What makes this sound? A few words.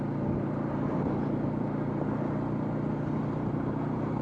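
motorcycle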